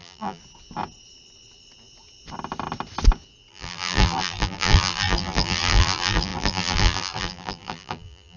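Foley clatter: a single sharp knock, then a dense run of small hard knocks and clicks over rustling that lasts about four seconds and stops shortly before the end. A few short soft sounds come near the start.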